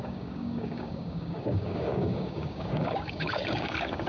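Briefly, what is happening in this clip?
A small engine running with a steady low drone.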